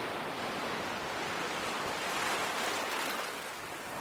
Pass. du Tertre Mignon, Dinard, France - vagues proches et mer calme
ambiance de mer avec les vagues légères prises très proches sur la plage calme.
31 July 2021, 21:32